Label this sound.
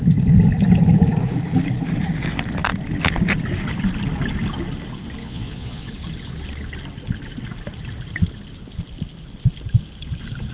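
scuba bubbles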